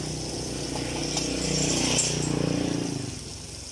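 A motor vehicle's engine passing close by, growing louder to a peak about two seconds in and then fading away.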